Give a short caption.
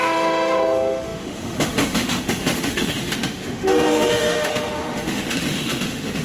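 Union Pacific freight locomotive's air horn sounds two chord blasts.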